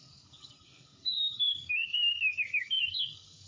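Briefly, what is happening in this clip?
Oriental magpie-robin singing.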